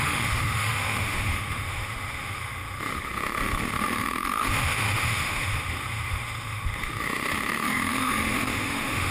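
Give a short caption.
Motocross bike engine revving hard and easing off again and again as it is ridden over a dirt track.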